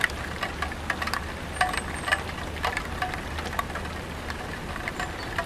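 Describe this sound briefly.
Light rain dripping onto a tiled roof: scattered, irregular drops tapping, many with a short ringing ping, over a low steady hum.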